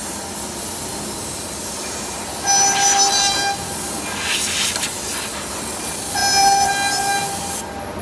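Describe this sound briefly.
CNC router spindle cutting a pattern into a wooden board: a steady rushing whir.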